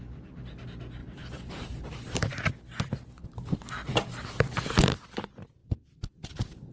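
A husky puppy at the phone and its cardboard stand: a dense burst of close scraping, rustling and knocks, then a few separate knocks as the phone is tipped over onto its back.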